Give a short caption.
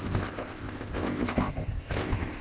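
Wind buffeting the microphone of a mountain bike in motion, over a steady rumble of tyres on dirt trail, with scattered knocks and rattles from the bike over rough ground.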